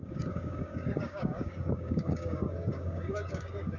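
Small motorboat's engine running with a steady low hum, with several people talking over it.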